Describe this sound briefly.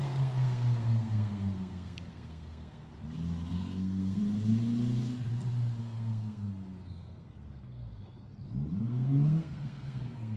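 FSO Polonez with a swapped-in BMW 2.0 engine being driven hard, the engine revving up and falling back again and again as the car accelerates and lifts through the course.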